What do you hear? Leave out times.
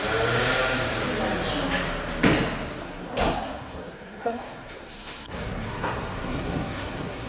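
Indistinct voices of people talking.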